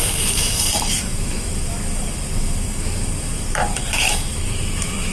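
Steel spoon scraping and tapping in a plastic tub of ice cream: a short scrape at the start, one sharp tap about a second in, then a few light clicks near the end.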